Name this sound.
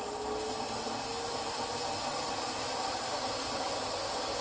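milling machine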